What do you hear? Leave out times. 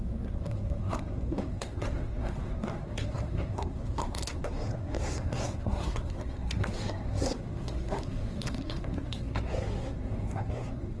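Close-up chewing and crunching of a mouthful of spicy Wai Wai instant noodles with lettuce: many small crisp crunches in an uneven run, over a steady low hum.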